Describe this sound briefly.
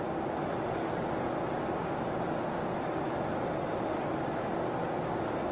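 Steady cabin noise of a jet airliner in flight, heard from inside the cabin: the engines' drone and rushing airflow, with a faint steady high whine.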